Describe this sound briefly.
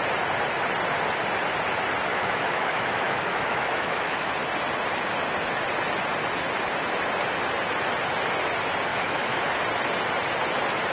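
Steady rushing of a river rapid: an even, unbroken water noise with no change in level.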